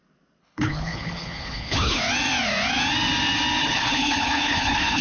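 FPV drone's motors and propellers start up suddenly about a second in with a steady whine, then jump louder a second later as throttle is added for takeoff. The pitch dips and swings briefly, then holds steady.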